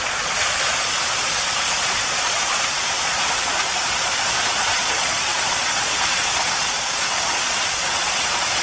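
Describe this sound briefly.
Small waterfall: thin streams of water falling and splashing down a wet rock face, making a steady hiss of falling water.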